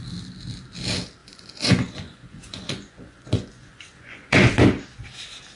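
Victorinox straight-edged paring knife slicing through a tomato and knocking on the cutting board: a few soft knocks, then two louder thunks in quick succession about four and a half seconds in.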